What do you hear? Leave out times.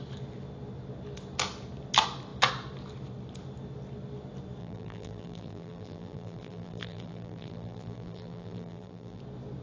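White slime being stretched, folded and pressed by hand, giving sharp clicking pops of trapped air.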